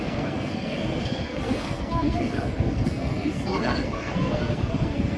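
City street ambience: a steady low rumble of traffic with indistinct chatter of people around.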